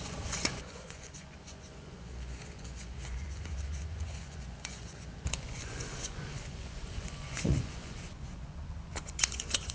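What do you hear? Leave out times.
Hands twisting and plaiting horse-hair fishing line close to the microphone.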